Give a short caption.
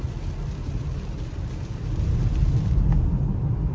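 Car cabin noise while driving on a wet road in rain.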